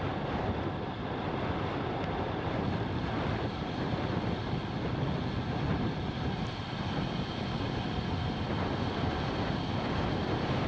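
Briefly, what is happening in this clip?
Rushing wind on the microphone and road-bike tyres humming on asphalt during a fast downhill, growing steadily louder as the speed builds.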